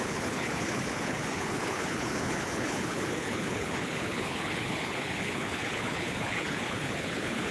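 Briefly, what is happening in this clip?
Flash-flood water rushing over a rocky waterfall in a swollen river, a steady, unbroken roar of fast, heavy flow.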